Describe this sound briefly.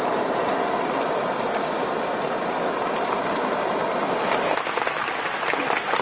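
Steady rain falling, a dense even hiss.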